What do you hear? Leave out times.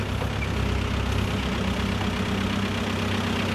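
Engine of a Jeep-bodied ProModified trial 4x4 crawling up a rock-and-root step: it runs steadily at low revs.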